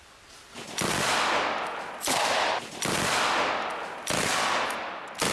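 Gunfire: five loud reports about a second apart, beginning about a second in and with another right at the end, each trailing off in a long echo through the forest.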